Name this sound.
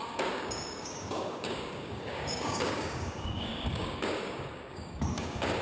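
squash ball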